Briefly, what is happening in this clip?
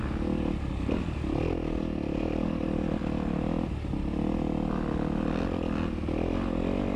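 Off-road vehicle engine running loud under constantly changing throttle, with knocks and rattles over rough trail ground.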